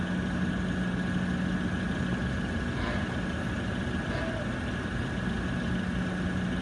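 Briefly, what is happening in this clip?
Level crossing audible warning alarm sounding a steady high tone, over car engines idling in the queue at the lowered barriers.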